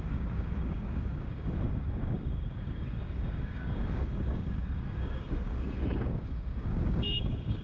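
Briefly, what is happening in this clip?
City road traffic heard from a moving car: a steady low rumble of engine, tyre and wind noise.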